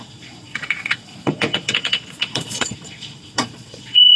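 Keys jangling on a key ring and clicking into a boat ignition key switch. About four seconds in comes a loud, steady, high-pitched beep lasting about half a second as the key is turned to ON: the Mercury outboard's warning horn sounding its key-on self-test.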